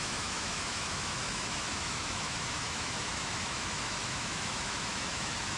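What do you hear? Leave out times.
Geyser vent jetting steam with a steady, deafening hiss.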